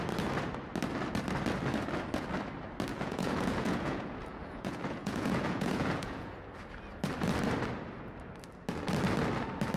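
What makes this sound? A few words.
fireworks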